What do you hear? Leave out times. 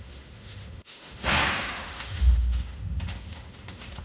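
Soft rustling of paper and plastic sheeting as silver-leaf (varq) sheets are laid and their backing paper is peeled away.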